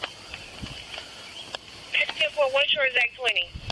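A high-pitched, garbled voice over a police radio, starting about two seconds in and lasting about a second and a half, after a few faint clicks.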